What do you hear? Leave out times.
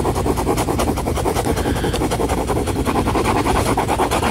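Mechanical pencil lead scribbling rapidly back and forth across lined notebook paper on a binder, a steady scratchy rasp of quick shading strokes.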